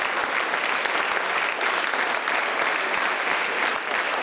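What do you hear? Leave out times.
A large concert audience applauding steadily, a dense continuous clapping.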